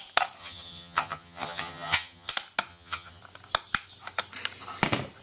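Irregular sharp clicks and knocks of a screwdriver prying plastic parts out of a light fixture's housing, working them loose.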